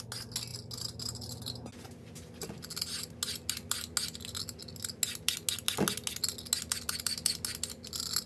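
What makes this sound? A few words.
food preparation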